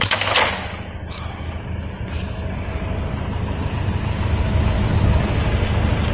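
A few sharp crinkles and clicks of a plastic sheet being handled near the start, then a steady low rumble that grows slightly louder toward the end.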